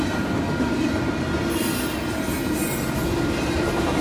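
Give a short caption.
Double-stack intermodal container train rolling past: a steady rumble of steel wheels on rail with irregular clicking over the joints and thin, high metallic wheel squeals now and then.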